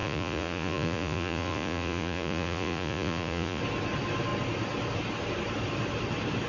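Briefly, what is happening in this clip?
A boat's engine running with a steady rumble, mixed with wind buffeting the microphone.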